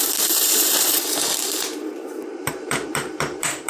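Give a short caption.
Stick (arc) welder working on a corroded iron axe head: a few short scrapes as the electrode is touched to the metal.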